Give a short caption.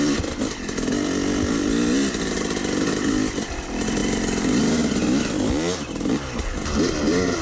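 Yamaha 250 two-stroke dirt bike engine heard close up while riding, its pitch rising and falling over and over as the throttle is opened and shut through the turns.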